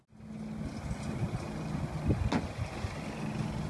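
Steady low hum of a small vehicle engine running, with a faint high whine over it, and a single sharp crack about two and a half seconds in.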